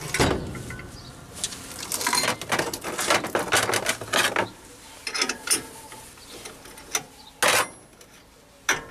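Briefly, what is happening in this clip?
Irregular metallic clicks, clinks and scraping as a spanner loosens the nut of a steel expanding mandrel and the mandrel with its pulley is worked out of the back of a mini lathe's spindle.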